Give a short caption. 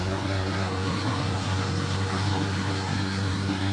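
Airboat engine and propeller running steadily at speed, a constant low drone.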